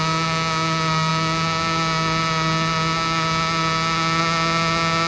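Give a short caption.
Robotic welding arc from a FANUC CRX cobot's torch laying a weld bead: a steady, even buzz with a fixed pitch.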